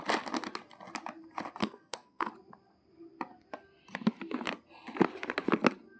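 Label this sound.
plastic bag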